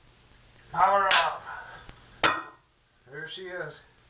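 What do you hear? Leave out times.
Three sharp clicks.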